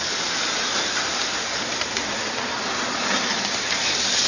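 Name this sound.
slot car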